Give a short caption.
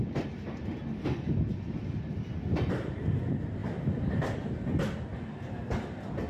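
Passenger coach of the 12523 New Jalpaiguri–New Delhi express running into a station, heard from on board: a steady rumble with irregular sharp clacks as the wheels cross rail joints and points.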